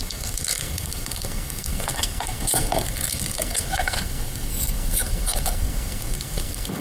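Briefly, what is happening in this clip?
Spackling knife prying a glued-on bracket strip away from a drywall wall, with scattered clicks and scrapes.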